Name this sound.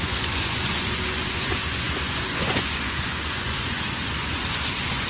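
ambient noise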